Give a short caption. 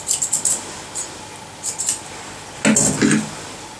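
Grooming scissors snipping through a poodle's coat in quick runs of crisp snips.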